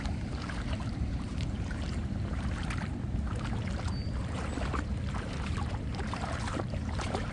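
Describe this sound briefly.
Water rushing over the spillway of an overflowing reservoir: a steady low rush with many short splashes.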